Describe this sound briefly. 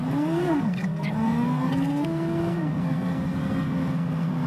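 Motorhome driving on the highway, heard from the cab: a steady low rumble of engine and road.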